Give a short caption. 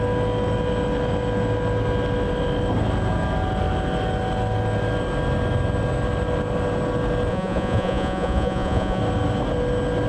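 Helicopter running on the ground, heard from inside the cabin.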